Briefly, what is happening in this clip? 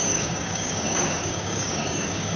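Horizontal flow-wrap sweet packing machine running steadily: a continuous mechanical hum with high whining tones that step up and down in pitch, and a few faint ticks.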